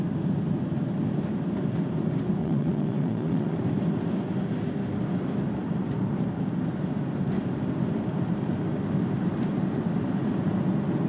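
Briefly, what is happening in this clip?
Steady engine and tyre rumble inside the cabin of a moving VW T5 Transporter van.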